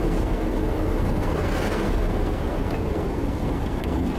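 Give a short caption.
A taxi's engine running, with road noise, heard from inside the cabin as it drives.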